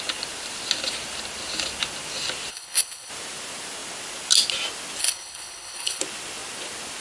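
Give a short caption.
Small metal parts of an all-metal engine model kit clicking and clinking as aluminium pulleys are fitted and a rubber drive belt is looped over them. Scattered light taps.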